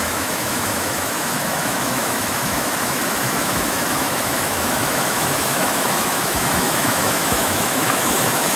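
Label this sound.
creek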